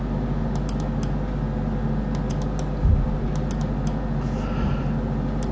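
Computer mouse left button clicking in quick clusters of a few clicks, with a single dull thump about two and a half seconds in, over a steady low electrical hum.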